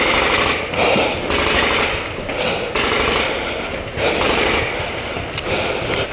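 Paintball markers firing covering fire in rapid, irregular strings of shots.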